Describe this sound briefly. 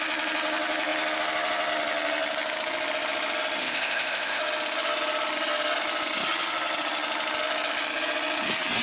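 Kawasaki KX100 dirt bike's two-stroke engine running loud and steady with the choke on and no silencer.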